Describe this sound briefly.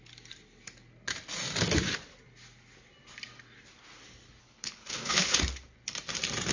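A large cardboard shipping box being handled and opened: scraping and rustling of cardboard in several separate bursts, with small clicks and knocks between them.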